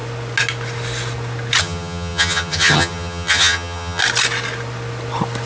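Scattered sharp clicks and taps of a metal piece and fingers against a clear plastic box lid as the piece is slid about and set down, about ten in all, over a steady low electrical hum.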